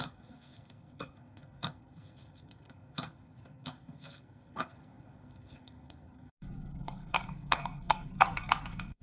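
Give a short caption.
Slime being poked, squeezed and pressed by hand.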